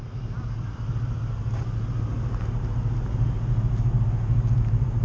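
Vehicle engine idling with a steady low hum, growing slightly louder.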